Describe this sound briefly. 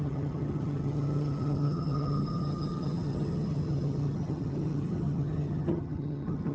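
Passenger railcar riding on the rails, heard from inside the car.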